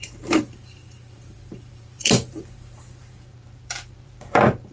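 Handling noise from a die-cast metal cable-TV tap housing being moved about on a wooden workbench: a handful of separate clicks and knocks, the loudest near the end.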